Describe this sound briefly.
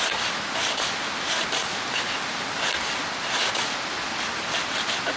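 Kitchen knife chopping a red onion on a plastic cutting board.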